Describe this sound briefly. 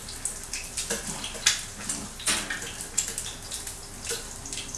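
Slices of bread frying in a pan, sizzling with irregular crackles and pops, with clicks of metal tongs against the pan as the slices are flipped.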